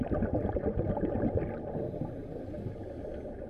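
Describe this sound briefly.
Scuba breathing heard underwater.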